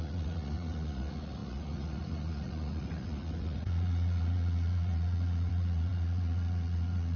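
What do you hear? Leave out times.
Steady engine drone inside an aircraft cabin in flight.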